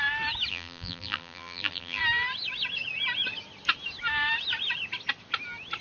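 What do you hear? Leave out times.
Chickens clucking over food, many short repeated calls.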